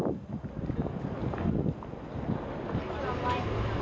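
Wind buffeting the microphone over a steady low rumble.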